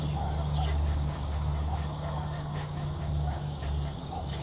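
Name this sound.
cicada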